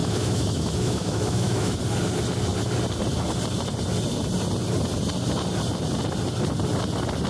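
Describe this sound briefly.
Motorboat running at speed, its engine droning steadily under wind buffeting the microphone and the rush of spray off the hull.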